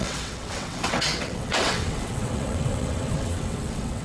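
A few knocks and clicks: a light one just after the start, a pair about a second in, and the loudest, sharpest knock just under two seconds in.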